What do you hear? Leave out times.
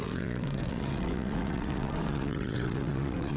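Off-road vehicle engine running loud and continuously on a dirt trail, revving up and down as the throttle changes.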